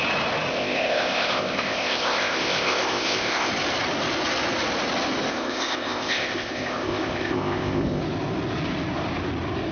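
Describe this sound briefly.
Twin turbofan engines of a Boeing 737 jet airliner at takeoff thrust as it rolls, lifts off and climbs.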